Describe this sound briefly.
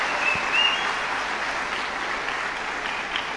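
A large audience applauding.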